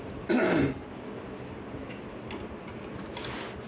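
A man clears his throat once, sharply, about half a second in, with a falling pitch; then only faint room tone and a soft rustle near the end.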